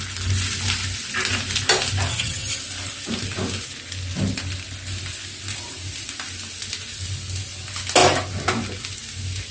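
A bottle-gourd batter pancake sizzles steadily in hot oil in a frying pan. A metal spatula scrapes and knocks against the pan a few times, loudest with a sharp clank about seven and a half seconds in.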